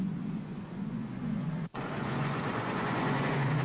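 Bus engine running with a steady low hum. The sound drops out for an instant about two seconds in, then returns rougher and grows louder.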